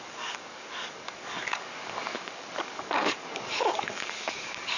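A young baby's small sharp hiccups now and then, with a louder breathy sound and a short falling coo a little past the middle.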